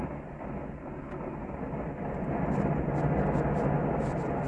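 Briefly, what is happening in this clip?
Tri-tip searing on a gas grill: a steady rushing of the burner flames mixed with sizzling, with faint crackles and pops, swelling a little before easing.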